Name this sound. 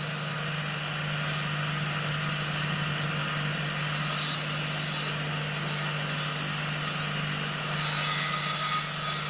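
table saw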